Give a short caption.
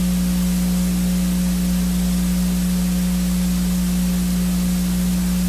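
A loud, steady low-pitched electrical hum: one unbroken droning tone with faint higher overtones.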